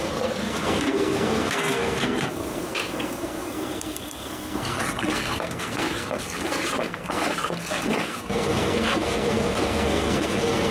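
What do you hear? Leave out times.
Rice poured into a large aluminium pot of bubbling broth, with a steady rush.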